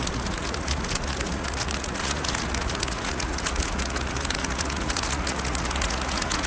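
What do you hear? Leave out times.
Steady rain falling, with many small drop taps over a low rumble.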